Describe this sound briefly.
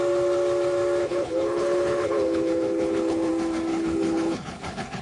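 Steam locomotive's chime whistle blowing a string of long blasts, a three-note chord with short breaks between them.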